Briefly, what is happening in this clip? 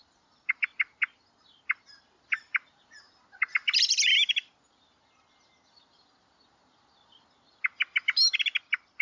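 Common blackbird calling.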